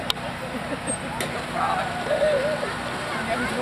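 Outdoor ambience of indistinct voices over a steady traffic-like noise, with two sharp clicks in the first second and a half.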